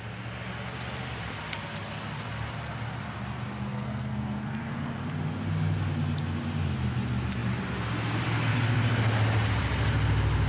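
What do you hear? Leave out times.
A road vehicle approaching and passing.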